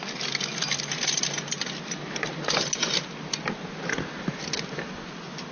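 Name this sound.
climbing gear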